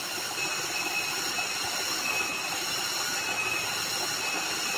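Small waterfall pouring into a stream pool, a steady rushing of water, with steady high-pitched ringing tones and a short high note repeating every second or so above it.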